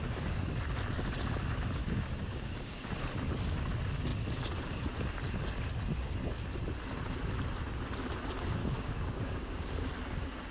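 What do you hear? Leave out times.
Wind rushing and buffeting over the microphone of a camera carried on a mountain bike at speed, over a low rumble from the bike rolling on a dirt trail.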